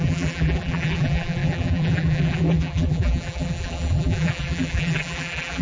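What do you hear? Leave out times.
Mountain bike riding a trail: wind buffeting the camera microphone over the rumble of the tyres, with a couple of knocks from the bike over bumps.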